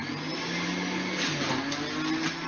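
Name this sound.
juicer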